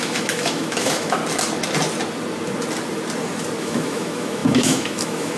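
Light clicks and taps of small bottles and cans being handled and set down on a wooden floor by a toddler, with one louder knock just under five seconds in.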